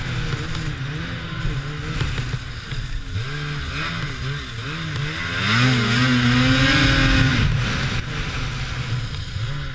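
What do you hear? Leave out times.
Lynx Rave RE 850 E-TEC snowmobile's two-stroke twin engine running under way, its revs climbing and falling back several times as the throttle is opened and eased off.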